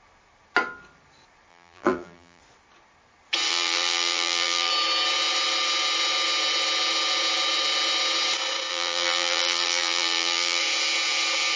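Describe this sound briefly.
Two sharp clacks.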